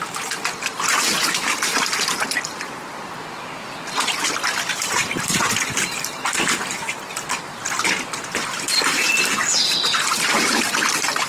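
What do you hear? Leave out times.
Golden Retriever puppy wading and pawing in the shallow water of a plastic kiddie pool, making irregular bursts of small splashes and sloshes with quieter pauses.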